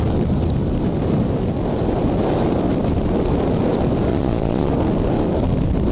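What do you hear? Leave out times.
Gale-force wind buffeting the microphone on a boat at sea, a steady heavy rush over the low rumble of the boat and waves.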